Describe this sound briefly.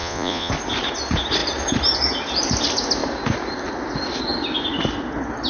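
Small birds chirping and singing in woodland, many short high calls throughout, with faint footsteps on a forest path.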